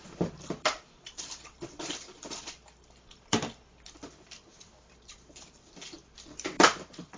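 Close-miked eating and table noises: chewing and smacking with scattered clicks and light knocks of chopsticks and dishes, and a louder sharp crack about six and a half seconds in as a cola can is handled.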